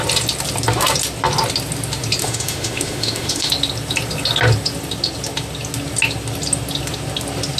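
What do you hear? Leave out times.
A wooden spatula stirs whole spices in a little oil in a wok, making scattered light taps and clicks.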